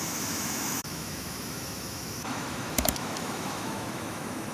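Steady background noise that changes abruptly about half a second in and again a little later, with two sharp clicks about two and a half seconds in.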